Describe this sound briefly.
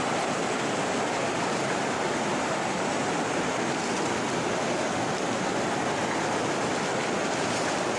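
Steady rushing of a swollen, muddy river in flood, running high and fast.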